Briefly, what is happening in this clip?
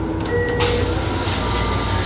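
Steady low rumble of a moving M7 electric railcar, heard from inside its restroom. A few clicks and knocks come as the toilet seat is lifted.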